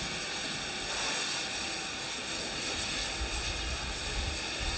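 Pacific steam locomotive 3801 standing in steam, a loud steady hiss with faint high steady tones through it; a low rumble joins about three seconds in.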